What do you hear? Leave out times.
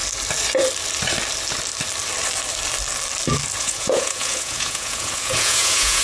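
Ginger, garlic, onion and tomato paste sizzling in hot oil with fried onions in a metal pot, stirred with a wooden spatula that knocks against the pot now and then.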